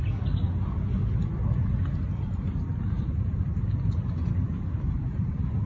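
A steady low rumble of outdoor background noise, with a few faint small clicks above it.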